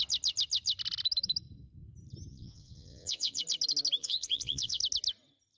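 European goldfinch singing: two fast runs of high, rapidly repeated notes, the first lasting about a second and a half, the second starting about three seconds in and lasting about two seconds.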